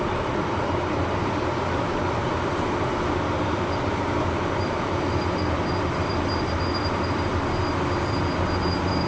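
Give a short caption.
MTR M-Train electric multiple unit running, heard from inside the passenger car: a steady rumble of wheels on rail with a faint whine that slowly rises in pitch.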